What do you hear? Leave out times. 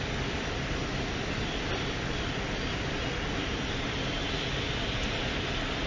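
Steady outdoor background noise: an even rumble and hiss with no distinct events.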